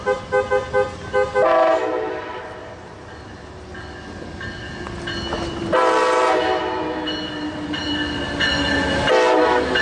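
Amtrak passenger train's locomotive horn: a quick run of short toots, then three long blasts, while the train rolls into the station with its running noise growing louder near the end.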